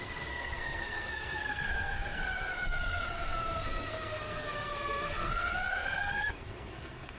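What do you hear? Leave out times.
A siren wailing.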